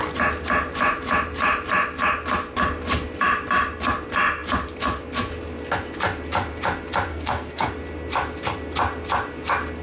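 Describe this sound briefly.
Kitchen food preparation: scattered clicks and handling noises and a short hiss.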